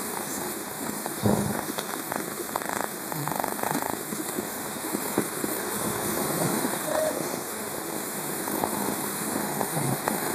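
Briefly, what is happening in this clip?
Kitten purring faintly and steadily.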